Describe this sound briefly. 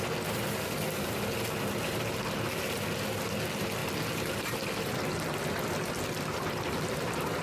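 Battered strips frying in a commercial deep fryer: a steady sizzle and bubbling of hot oil.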